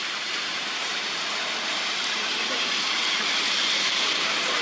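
Steady outdoor background hiss, swelling a little about two thirds of the way through.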